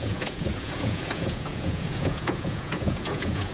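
Rain striking the roof and windshield of a car, heard from inside the cabin: many small irregular taps over a steady low rumble of the vehicle.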